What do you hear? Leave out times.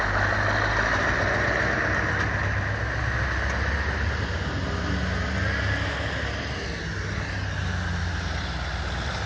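Heavy six-wheel military trucks' engines labouring off-road through mud.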